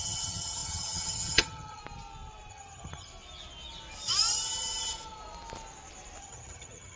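Electric motor of an e-bike whining as it spins, its pitch sagging slowly. There is a sharp click about one and a half seconds in, and about four seconds in the whine surges up in pitch and then winds down again.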